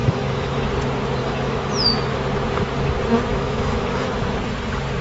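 Russian honeybees buzzing steadily in a swarm around a newly installed hive, with a short high falling chirp about two seconds in.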